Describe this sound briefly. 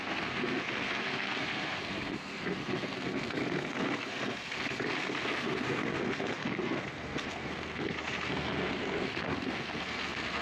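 Footsteps crunching on a loose gravel road at a running pace.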